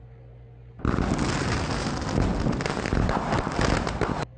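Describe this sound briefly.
Fireworks crackling.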